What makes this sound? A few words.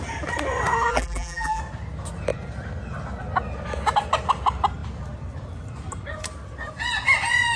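chicken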